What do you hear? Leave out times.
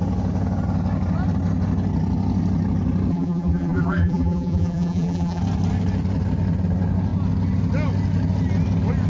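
Drag-racing street car engines running loud and steady at the line.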